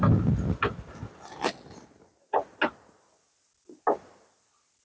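Metal clinks and clicks of a wrench on a battery terminal clamp and cable: a burst of clattering in the first second, then five separate sharp clicks over the next few seconds.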